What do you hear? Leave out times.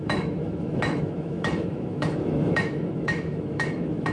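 Hand hammer striking a red-hot steel blade billet (1084 and 15N20 laminate) on an anvil.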